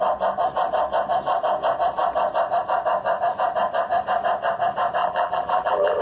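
Model steam locomotive's sound system playing steady steam chuffing, about six chuffs a second. A three-note chime whistle starts near the end.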